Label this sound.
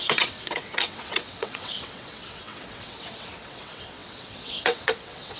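briquette press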